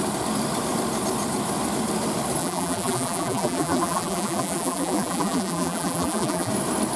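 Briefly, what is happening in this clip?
Kartar TAF 360 crawler-track rice combine harvester running loud and steady while cutting and threshing rice.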